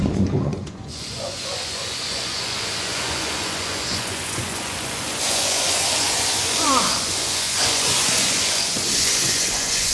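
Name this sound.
hose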